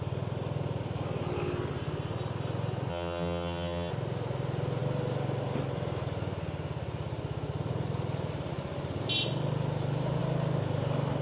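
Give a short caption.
Motor vehicle engine running steadily on the move, a low pulsing hum with road noise.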